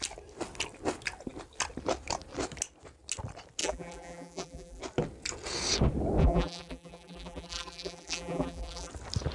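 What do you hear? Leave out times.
Close-miked eating of mutton curry with rice by hand: wet chewing, biting and lip smacks, mixed with fingers squishing rice and gravy on a steel plate. The sounds come in an irregular stream of clicks.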